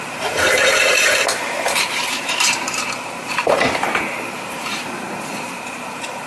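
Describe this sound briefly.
Hands handling a disassembled computer mouse and small tools on a workbench.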